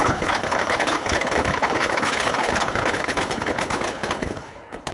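Firecrackers packed inside a burning Ravana effigy going off in a dense, rapid crackle like a long string of firecrackers. Near the end the crackle thins out to a few separate bangs.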